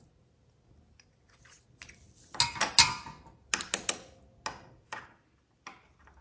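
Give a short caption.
Small disc magnets clicking together and against an aluminum sleeve as a magnetic fidget toy is taken apart by hand.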